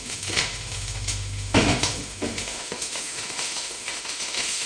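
Food sizzling in a hot pan while a utensil stirs it, with irregular scraping and clinking strokes against the pan.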